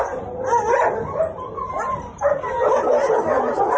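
A dog whimpering and yelping in a run of short cries that waver up and down in pitch.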